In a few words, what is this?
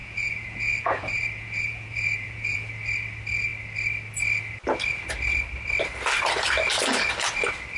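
cricket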